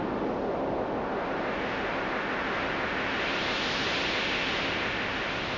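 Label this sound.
boat wake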